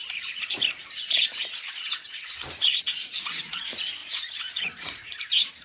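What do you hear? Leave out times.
A colony of budgerigars chattering, many overlapping squawks and warbling chirps with no pause.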